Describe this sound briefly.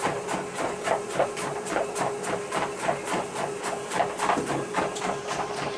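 Gordon Setter walking on a running treadmill: a quick, even run of paw footfalls on the moving belt over the steady hum of the treadmill motor.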